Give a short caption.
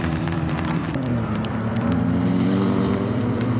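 Opel Corsa B competition car's engine revving hard, its pitch climbing through each gear and dropping at each shift or lift off the throttle.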